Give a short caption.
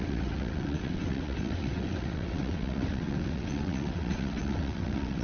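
Freight train of covered hopper cars rolling past at steady speed: a continuous low rumble of steel wheels on rail, with faint clicking as the wheels cross rail joints.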